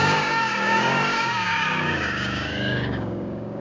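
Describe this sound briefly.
Car engine revving up and down in quick repeated swells while the tyres squeal in a steady screech.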